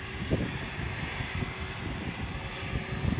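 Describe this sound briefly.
Boeing 767 jet engines running at taxi power, a steady high whine over a lower hum and a broad rush that swells as the airliner turns toward the camera.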